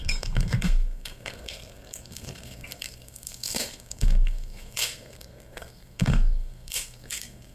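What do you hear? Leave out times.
Snow crab leg shells being cracked and snapped apart by hand: a string of sharp cracks and crunches, with a few dull knocks.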